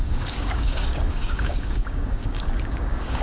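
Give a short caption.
Wind buffeting the microphone, a steady low rumble, with faint scrapes and splashes of a small metal hand rake and a hand digging through wet sand under shallow water.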